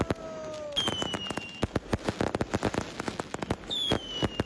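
Dense aerial fireworks going off overhead: a rapid, irregular stream of loud bangs and crackles. Whistling fireworks cut through it, each whistle falling slightly in pitch: a lower one ending about a second in, then a high one just after, and another high one near the end.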